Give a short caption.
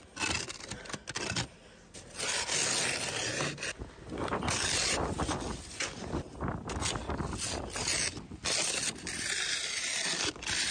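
A snow brush and scraper scraping and sweeping packed snow and ice off a car's windows and body, in a long run of rough strokes with short pauses between them.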